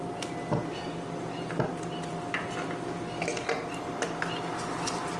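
Metal parts of a disassembled pressure washer pump clinking and knocking against each other as they are handled and fitted together: a handful of sharp clicks, the two loudest in the first two seconds. A steady hum runs underneath.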